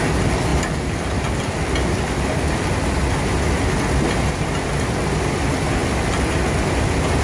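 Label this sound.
rain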